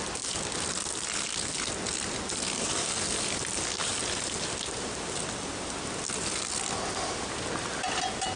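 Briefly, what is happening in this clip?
Water poured from a small pot onto the coals of a campfire in a stone ring, crackling and sizzling as the fire is doused.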